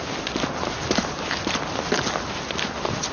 Sound effects > Human sounds and actions
Walking on wet asphalt. This sound was recorded by me using a Zoom H1 portable voice recorder. Tempo 141 bpm.
asphalt, foot, footsteps, steps, Walking, wet